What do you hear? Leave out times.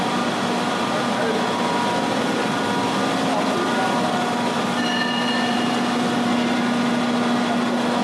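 Large heavy-duty CNC facing lathe running.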